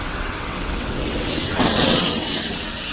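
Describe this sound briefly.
Traffic on a wet street.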